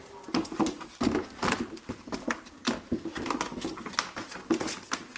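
A springer spaniel puppy's claws scrabbling against a plastic storage tub while the tub and the rubber toys inside it knock about: a quick, irregular run of clicks, scrapes and knocks with a few heavier thumps.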